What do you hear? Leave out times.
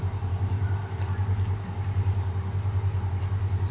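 A person chewing a mouthful of burger.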